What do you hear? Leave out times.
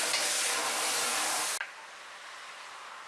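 Beef and bean sprouts sizzling hard in a steel wok, with frequent clanks and scrapes of the metal ladle against the pan as the food is tossed.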